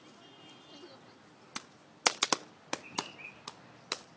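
About eight sharp slaps in an uneven sequence starting a little under two seconds in: men in a line snapping their arms down against their sides one after another in a step-style salute.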